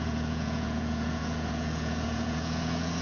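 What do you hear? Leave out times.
Caterpillar D6R XL bulldozer's diesel engine running hard as the blade pushes a load of dirt and rocks, its note dipping and rising again several times.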